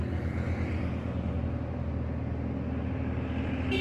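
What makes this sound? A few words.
machinery engine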